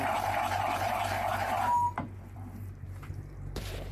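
Butter-and-sugar caramel bubbling in a pan as a wooden spatula stirs it; the sound stops abruptly about two seconds in, followed by a few faint knocks.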